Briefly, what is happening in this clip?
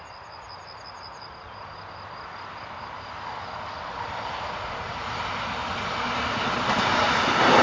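A DB Class 143 electric locomotive and its coaches pass: a faint rumble from a distance.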